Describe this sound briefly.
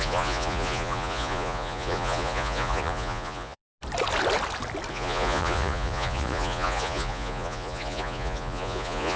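Dental suction tube gurgling as it draws up water and saliva from the mouth.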